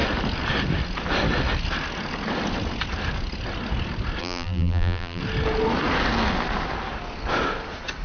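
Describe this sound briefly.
Mountain bike riding down rough grass and a dirt trail: a steady rumble of wind buffeting the microphone over the noise of tyres on the ground.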